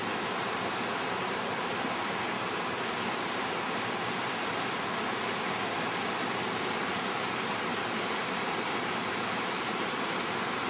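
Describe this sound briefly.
Loud, steady rush of white water pouring over small rocky cascades and waterfalls.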